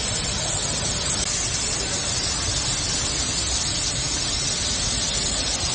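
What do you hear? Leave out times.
CNC fiber laser cutter cutting 3 mm carbon steel sheet.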